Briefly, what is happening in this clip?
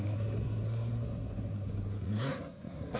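Cadillac CTS sedan with an aftermarket exhaust, running with a loud, steady low exhaust note as it rolls slowly.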